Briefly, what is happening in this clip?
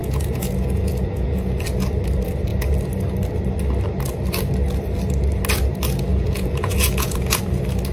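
Small makeup packaging being opened and handled by hand: scattered crinkles, taps and clicks of plastic and cardboard wrapping, over a steady low hum.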